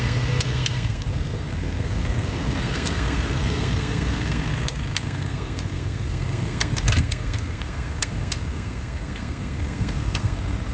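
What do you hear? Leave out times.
A motor vehicle engine running steadily with a low rumble.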